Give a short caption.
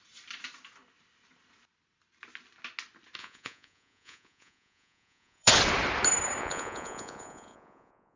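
Paper rustling faintly as a sheet is picked up and handled.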